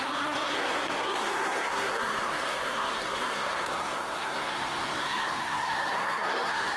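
Radio-controlled model jet flying overhead: its engine whine is steady, and its pitch slowly bends up and down as the plane passes. It fades a little after the first two seconds.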